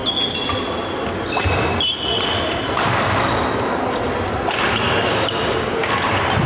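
Badminton rally: sharp racket strikes on the shuttlecock and many short high squeaks of shoes on the wooden court floor, echoing in a large hall.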